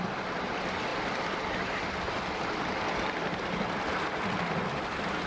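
Steady rumble and rattle of a train of empty open steel cars rolling along the track, heard from on board.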